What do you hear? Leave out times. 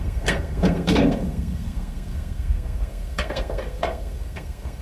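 Irregular metal clicks and knocks as the electric wiper assembly's pivot hardware is fitted by hand into the steel windshield header of a 1949 GMC pickup cab.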